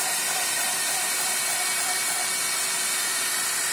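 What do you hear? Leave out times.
Automatic drilling machine running steadily, its spindle whirring with a hiss as it drills a spiral row of holes in a metal roller-brush tube.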